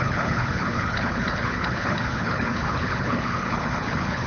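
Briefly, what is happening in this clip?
Stepper-motor drive of a DIY 5-axis CNC router's gantry running as it travels along the axis: a faint, steady mechanical hum.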